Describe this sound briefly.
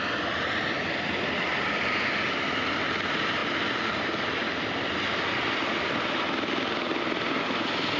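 Steady noise of a passenger ferry underway, heard from its open deck: engine drone mixed with rushing wind and water.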